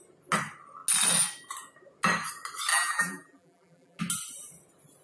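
Metal kitchen utensils clinking and clattering: about six separate sharp knocks, some ringing briefly, typical of a steel container and spoon being handled while ghee is fetched.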